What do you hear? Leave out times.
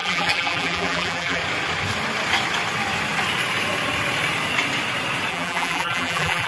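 Universal 640 DTC tractor's four-cylinder diesel engine working under load as it pulls a two-furrow reversible plough.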